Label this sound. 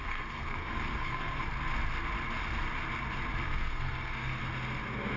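car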